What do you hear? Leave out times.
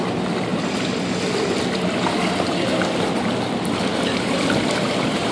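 Steady sloshing and lapping of pool water churned up by an inflatable zorb ball rolling across the surface.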